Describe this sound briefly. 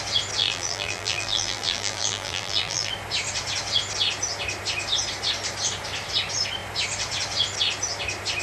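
Sparrows chirping in a rapid, continuous chatter over the steady hiss of analog TV static, with a low steady hum underneath.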